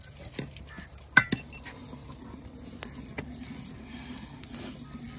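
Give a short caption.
Semolina halwa sizzling in a pan as it is stirred, the spoon clicking and scraping against the pan again and again.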